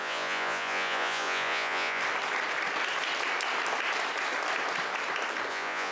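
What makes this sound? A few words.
applause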